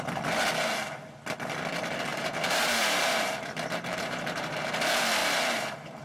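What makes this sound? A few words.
race car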